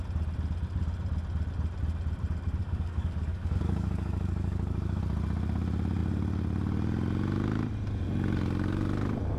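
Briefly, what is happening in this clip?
Harley-Davidson motorcycle's V-twin engine running steadily under way.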